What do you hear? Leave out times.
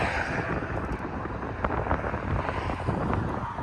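Wind buffeting the microphone, a steady low rumble.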